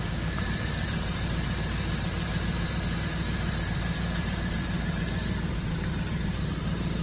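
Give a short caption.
1992 Chevrolet Camaro Z28's tuned-port-injected V8 running on its newly installed distributor cap, rotor, ignition coil and ignition module.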